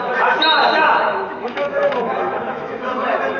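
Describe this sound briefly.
Players' voices calling and chattering, echoing in a large indoor sports hall.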